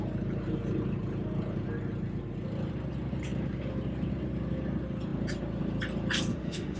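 Steady low machine hum of food-trailer kitchen equipment, holding a stack of low tones, with a few light clinks and taps of kitchen work near the end.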